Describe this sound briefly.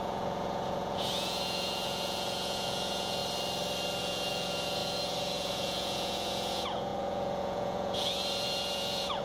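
Chicago Pneumatic air die grinder, which the owner calls faulty, run in five short bursts, each spinning up to a high whine with a rush of air and winding down again.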